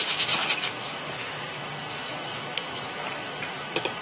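1000-grit sandpaper rubbed by hand in quick back-and-forth strokes over a primer-painted prop, lightly scuffing and polishing the primer to weather it. The strokes stop about a second in, leaving a quiet stretch with a small tap near the end.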